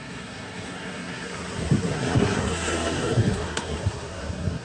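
A motor vehicle passing on the road, its steady engine hum joined by tyre noise that swells about two seconds in, with wind buffeting the microphone.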